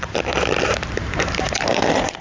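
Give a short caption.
Irregular sharp clicks and crackles close to the microphone, with a softer rustle in between: handling noise as the camera moves against and past a chain-link fence.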